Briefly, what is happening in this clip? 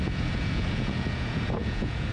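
Motorcycle engine running at a steady cruise, with wind rushing over the rider's microphone.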